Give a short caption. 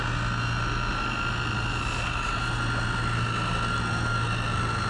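Small RC fishing boat's motor running with a steady whine while it tows a hooked fish.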